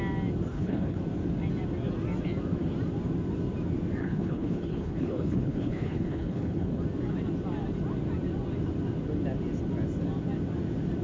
Airplane, Orlando Airport
Airplane...about to lift off from Orlando.
10 June 2010, ~01:00